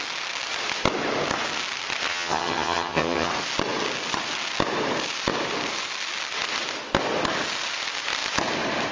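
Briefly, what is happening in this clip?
Piercing Comet firework cake firing a long volley of comets.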